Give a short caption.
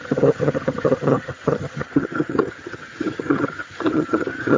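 A gloved hand wiping wood stain onto a pine table with a rag, heard as a steady scratchy rubbing hiss.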